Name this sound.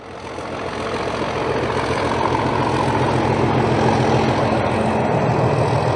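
diesel locomotive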